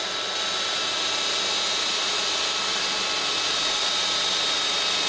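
Cordless drill driver in drill mode boring a 6 mm arrowhead-tip multipurpose drill bit through ceramic tile: a steady, high-pitched motor whine over the grinding of the bit in the tile.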